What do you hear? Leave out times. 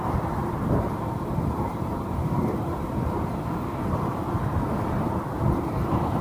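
Mountain bike riding noise on a paved path: a steady low rumble of wind on the microphone and tyres rolling, with car traffic passing on the road alongside.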